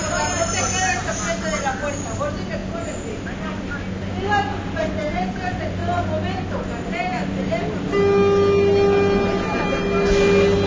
Un recorrido en la linea 9 del metro de CDMX, Mexico.
Abril 2022.
Grabado con FEL's 2x EM272 omni mics.
cdmx, field-recording, mexico